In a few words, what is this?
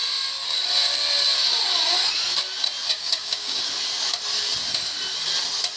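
electric drill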